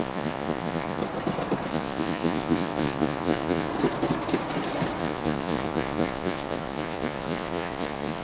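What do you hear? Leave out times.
Hoofbeats of two trotting harness horses pulling sulkies on a racetrack, a dense run of quick strikes over a steady low hum.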